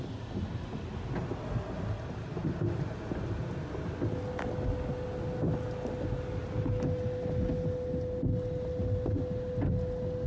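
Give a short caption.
Automatic car wash heard from inside the car.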